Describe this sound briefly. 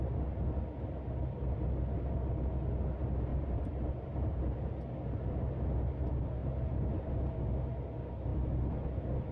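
Cab interior of a MAN TGX 500 hp lorry cruising: a steady low drone from its diesel engine and road noise.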